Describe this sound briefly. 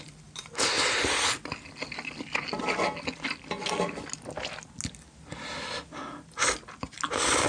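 Instant ramen noodles slurped from a small bowl in four loud slurps.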